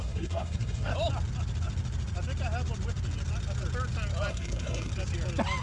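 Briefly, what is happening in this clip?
ATV engine idling steadily close by, a constant low hum, with voices talking over it.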